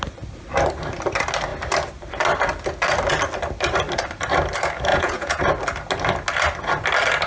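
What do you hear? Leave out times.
Small metal clicks and taps of hand-fitting hardware into the wooden frame of an IKEA couch.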